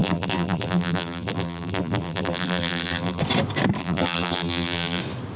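Plastic dash trim panel of a Ford FG Falcon being pried and handled by hand: a quick run of small plastic clicks and taps, then scuffing and rubbing noises twice in the second half.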